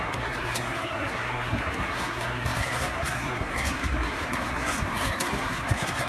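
Soft handling noise: hands moving a sneaker about in a cardboard shoebox, with a few light bumps over a steady hiss.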